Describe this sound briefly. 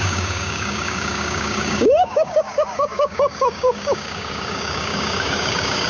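Yamaha four-cylinder outboard motor, its cowling off, idling steadily just after starting on newly replaced spark plugs.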